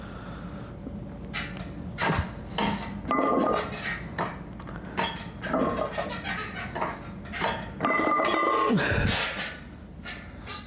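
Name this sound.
breathing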